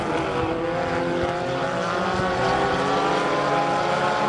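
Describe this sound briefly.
A field of USRA Tuner class four-cylinder compact race cars running on a dirt oval, several engines revving and easing off at once so their pitches rise and fall over one another.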